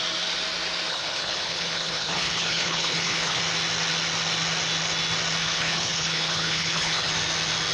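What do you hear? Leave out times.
Angle grinder running steadily, its abrasive disc grinding the steel blade of a hand pruner and throwing sparks.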